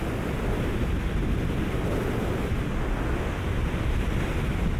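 Wind buffeting the microphone of a rider on a moving motorcycle: a loud, even rumble that masks the engine. About four and a half seconds in, the higher hiss drops away suddenly while the low rumble carries on.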